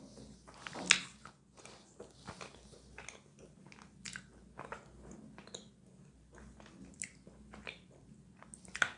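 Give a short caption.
A person biting and chewing a lump of chalk close to the microphone: irregular sharp crunches and crumbly chewing.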